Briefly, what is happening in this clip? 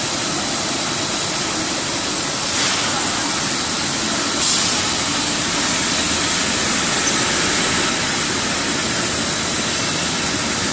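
Steady machinery noise of a puffed rice snack extrusion line, with the twin-screw extruder and conveyors running. A thin, steady high whine sits over the noise, and a few brief clicks come through.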